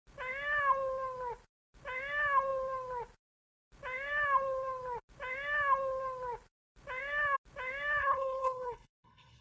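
A kitten's meow, the same call repeated six times in quick succession with clean, abrupt starts and stops, as an edited loop. Each call lasts about a second and a half and rises then falls in pitch; the fifth is cut short.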